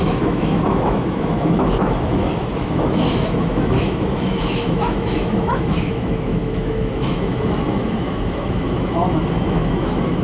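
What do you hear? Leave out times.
Stockholm metro (tunnelbana) train running through a tunnel, heard from inside the car by the doors.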